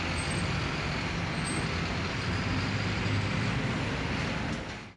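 Intercity coach's diesel engine running as the bus pulls slowly past, over steady city traffic noise. The sound drops out abruptly for a moment near the end.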